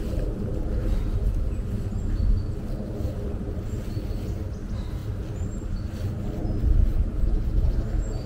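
Birds calling at dawn in the countryside: scattered short, high chirps, a few at a time, over a steady low rumble.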